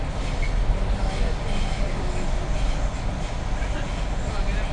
Burjasot, Valencia, España - Metro
Metro en Burjassot. Luhd binaural + Roland